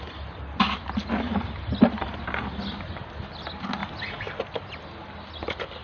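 Muscovy ducklings feeding from a plastic dish: their bills knock and click on the dish irregularly, the loudest knock about two seconds in, with a few short high peeps among them.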